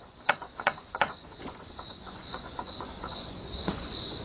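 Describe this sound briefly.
Insects trilling steadily at one high pitch, under a series of sharp knocks.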